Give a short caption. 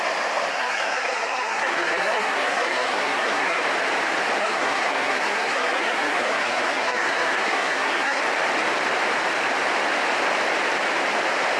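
Steady rushing of a mountain river flowing over rocks and riffles. Its tone changes abruptly a few times.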